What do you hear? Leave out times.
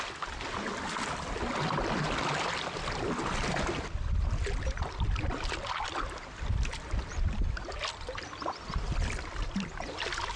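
Kayak paddle strokes.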